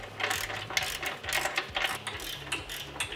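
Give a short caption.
Rapid, irregular mechanical clicking and clattering of hand tools and bolts as the steel bumper is fastened to the winch plate, over a low steady hum.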